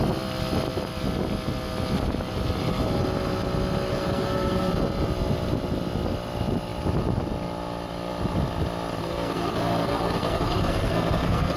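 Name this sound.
vehicle engine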